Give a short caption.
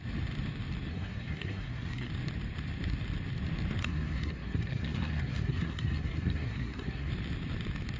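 A 2001 Kawasaki ZX-6R under way at a steady pace, recorded on the bike: a constant low rush of wind buffeting and road noise with the inline-four engine running underneath, no revving up or down.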